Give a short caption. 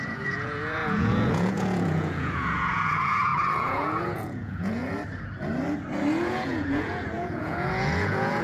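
A car's engine revving up and down over and over while its tyres squeal and spin on asphalt as it does donuts. The squeal and engine run on throughout, with no let-up.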